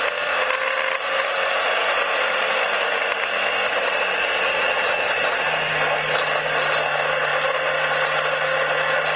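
Dirt-track race car's engine running hard at steady revs, heard from inside the cockpit over loud road and body rattle noise; the engine note drops a little about halfway through. A sharp knock comes near the end.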